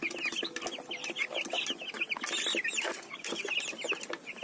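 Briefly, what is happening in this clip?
Australorp hens clucking continually, with many sharp taps of beaks pecking feed from a plastic feeder.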